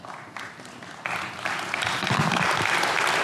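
Audience applause, faint at first and building to steady clapping from about a second in.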